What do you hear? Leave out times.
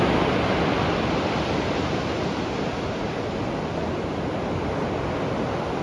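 Ocean surf breaking and washing up on a beach.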